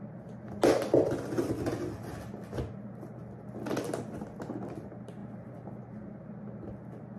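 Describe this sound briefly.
Cardboard box being opened by hand with a knife: a few sharp knocks and taps on the box.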